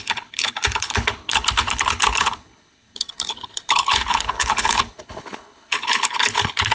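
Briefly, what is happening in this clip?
Fast typing on a compact 60% keyboard: rapid runs of key clicks in several bursts separated by short pauses, a sound the typist calls pretty quiet.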